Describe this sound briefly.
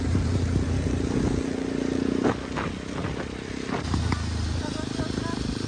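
Motorcycle engine heard from the pillion seat, accelerating.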